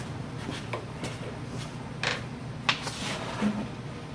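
Metal tools clinking and tapping as they are handled and fitted at a milling machine's spindle: a few sharp, separate metallic clinks, the loudest two about two and three seconds in, over a steady low hum.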